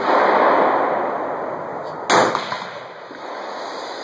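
A single AR-15 rifle shot about two and a half seconds in: one sharp crack with a short trailing echo. Before it, a rushing noise that slowly fades.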